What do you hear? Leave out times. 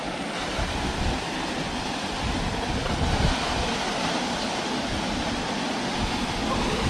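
Small waterfall splashing into a pool: a steady rush of falling water.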